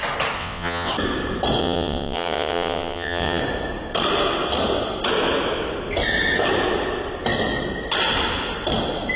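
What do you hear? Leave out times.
Table tennis ball being rallied.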